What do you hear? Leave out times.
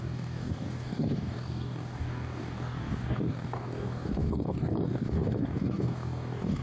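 Single-engine light aircraft taxiing on grass, its propeller engine running at a steady low drone. Irregular gusts of wind buffet the microphone.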